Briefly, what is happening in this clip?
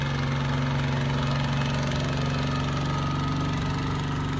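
Single-cylinder diesel engines of two-wheel walking tractors running steadily under load while hauling loaded rice trailers through deep mud. The engine note and loudness change abruptly a few times as the sound jumps from one tractor to another.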